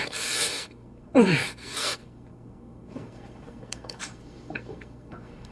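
A man gasping and groaning twice, each a hoarse exhale falling in pitch, from the burn of gulping down a bottle of hot sauce; after that only a few faint clicks.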